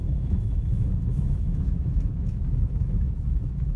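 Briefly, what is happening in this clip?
Steady low rumble of a car driving along, heard inside the cabin: engine and tyre noise.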